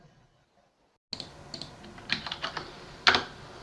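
Computer keyboard typing: a few irregular keystrokes over faint background hiss, starting after about a second of silence. The last keystroke, near the end, is the loudest.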